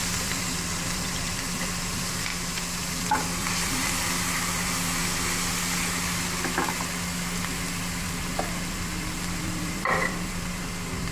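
Chopped onions sizzling in hot oil in a non-stick frying pan, stirred with a few sharp knocks against the pan, the loudest about nine and a half seconds in.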